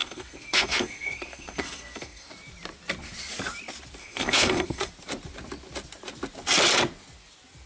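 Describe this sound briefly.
Irregular scraping and rubbing against a wooden-framed wire-mesh cat trap, from short scuffs up to longer scrapes.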